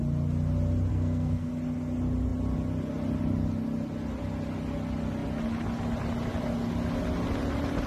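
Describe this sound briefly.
Jet boat engine running hard at speed with a steady drone.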